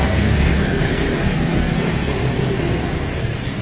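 Steady hum of road traffic from vehicles passing on a busy street, with no distinct single event standing out.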